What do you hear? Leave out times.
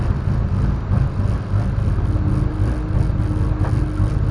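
Peugeot 106 race car's four-cylinder engine, heard from inside the cabin.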